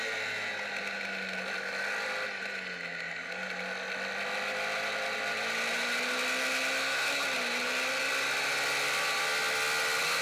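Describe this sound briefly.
Mini racing motorcycle's engine heard on board, revving hard and climbing in pitch through the gears with sharp drops at each upshift.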